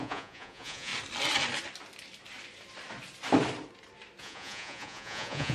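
Frozen food in plastic bags being handled in a chest freezer: a sharp knock at the start, a plastic rustle about a second in, and another knock a little past halfway as hard frozen packages strike each other and the freezer.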